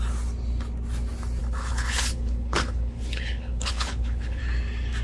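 Handling noise: a shirt sleeve brushing close past the microphone and things being moved about on the bench, heard as a series of short rustles and scrapes over a steady low hum.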